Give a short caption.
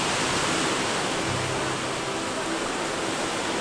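Rushing mountain stream tumbling over rocks, with a few short bird chirps.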